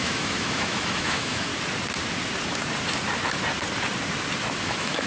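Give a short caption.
Knife cutting and prying through a whole dried, salt-cured queen fish: a handful of short, sharp clicks and cracks scattered through, as the blade works through the stiff flesh, skin and bone, over a steady hiss.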